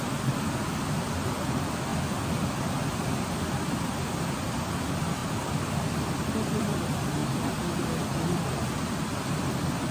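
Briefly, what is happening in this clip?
A mountain river rushing steadily, an even noise with no breaks.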